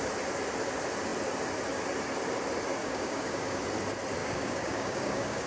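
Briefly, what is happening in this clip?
Steady outdoor ambient noise: an even hiss, strongest in the upper range, with no distinct events.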